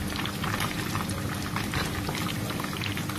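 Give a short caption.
Batter-coated chicken livers deep-frying in hot oil.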